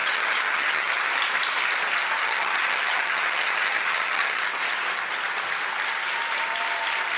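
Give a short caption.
Theatre audience applauding steadily.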